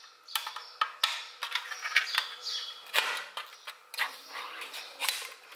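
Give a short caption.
Metal tins of wafer rolls being opened and handled, with a dense run of short clicks, knocks and rustles.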